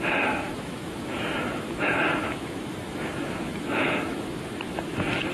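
A hiker breathing hard from the exertion of a steep mountain climb, with several breaths in and out about every second or two. There are a couple of light knocks near the end.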